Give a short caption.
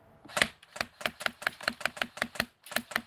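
Airsoft Honey Badger rifle fired on full auto into an old laptop: a rapid string of sharp cracks as BBs strike the plastic screen and keyboard.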